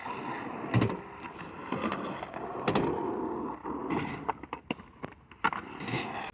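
Skateboard wheels rolling with several sharp clacks and knocks of the board along the way; the sound cuts off suddenly near the end.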